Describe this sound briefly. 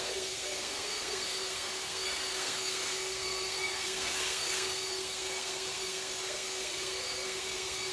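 Steady whirring hum of a running electric motor, with a constant pitched whine over a hiss.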